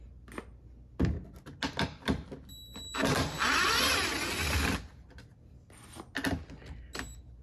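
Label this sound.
cordless drill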